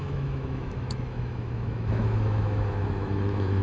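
2020 Yamaha R6's 599 cc inline-four engine running at a steady, even pitch while riding, heard from the rider's seat. A faint short tick sounds about a second in.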